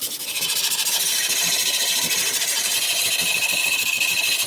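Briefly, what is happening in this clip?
Hand sanding of a stripped antique wooden rocking chair with sandpaper.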